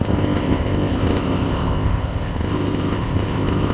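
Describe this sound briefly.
Yamaha YZ450F's four-stroke single-cylinder engine heard from on board while riding. The revs rise and fall constantly with the throttle.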